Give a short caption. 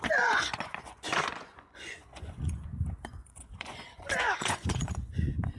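A hand-held stone smashing down on a brick resting on a boulder, three sharp cracking blows. Each comes with a man's loud shout that falls in pitch.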